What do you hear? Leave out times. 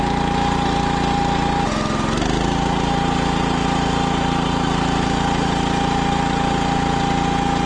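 Small gas engine of a PermaGreen ride-on spreader-sprayer running steadily.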